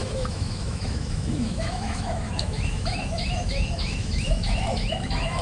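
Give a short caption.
An animal chirping in the background.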